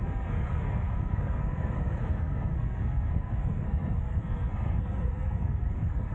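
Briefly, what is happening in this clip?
Wind rushing and buffeting over the microphone of a bike moving at speed downhill, a steady low rumble with a faint hum beneath it.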